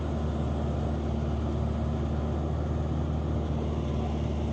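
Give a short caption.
Hitachi 210 excavator's diesel engine running steadily at working speed while it loads a dump truck.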